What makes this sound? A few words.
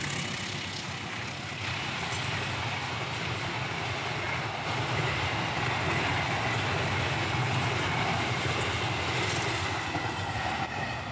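train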